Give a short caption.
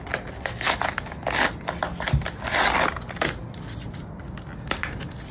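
Cardboard and paper wrapper of a firework cake being torn and peeled off by hand, in many short, irregular rips and crinkles.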